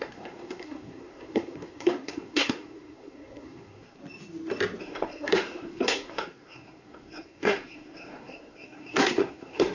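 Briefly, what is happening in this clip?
Irregular sharp clicks and knocks of plastic and metal blender parts and tools being handled during disassembly and repair.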